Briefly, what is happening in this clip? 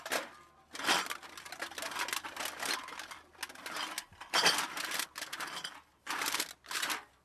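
Empty glass bottles clinking and knocking against each other, heard from a distance, in irregular clusters of sharp clinks with brief gaps between.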